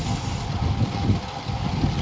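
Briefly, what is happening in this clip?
Wind buffeting a handlebar-mounted action camera's microphone as a road bike rolls along.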